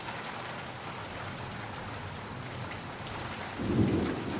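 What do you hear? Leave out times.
Heavy thunderstorm rain falling steadily, with low rumbles of thunder.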